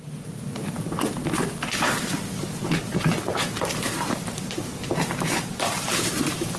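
Spatula folding meringue into coffee sponge batter in a glass bowl: soft, irregular wet squelches and light scrapes against the glass, a few a second.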